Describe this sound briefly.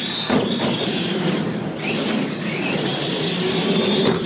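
Battery-electric R/C monster trucks racing flat out.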